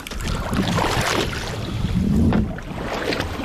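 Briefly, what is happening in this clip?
Water sloshing against the hull of a drifting small fishing boat, with wind on the microphone.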